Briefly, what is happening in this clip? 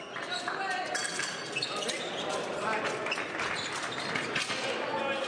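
Épée fencers' feet stamping and thudding on the piste with sharp clicks of blade contact, over voices echoing in a large sports hall.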